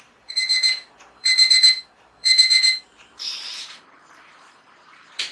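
Alarm clock beeping: three short bursts of rapid high-pitched beeps, about one a second, the wake-up alarm going off. A softer, noisier sound follows about three and a half seconds in, and a sharp click near the end.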